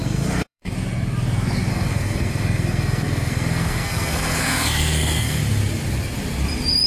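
Street traffic: motorbike engines running and passing, a steady low rumble that swells about midway, with a brief high squeak near the end.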